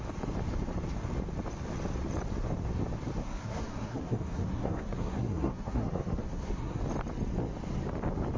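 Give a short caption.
Loud, steady wind buffeting the microphone of a moving vehicle, over a low rumble of engine and road noise.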